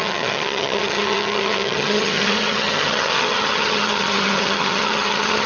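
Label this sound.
tractor engine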